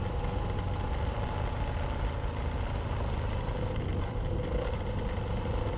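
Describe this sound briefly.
Honda 90 motorcycle's small single-cylinder four-stroke engine running under way at steady revs, its pitch holding nearly level with only slight rises and falls, over a constant low rumble.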